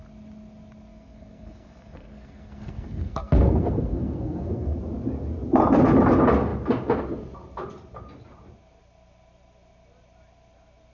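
A bowling ball thuds onto the lane about three and a half seconds in and rolls with a steady rumble, then crashes into the pins about two seconds later; the pins clatter loudly and the sound dies away over the next two to three seconds.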